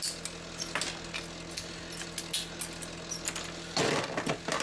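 Pliers prying and snapping an aluminum heatsink and other parts off a CRT monitor's circuit board: scattered sharp clicks and cracks, with a louder burst of crackling and snapping a little over three and a half seconds in.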